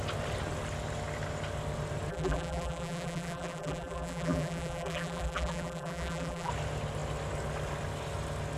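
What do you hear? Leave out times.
Motorboat engine running steadily as a low drone.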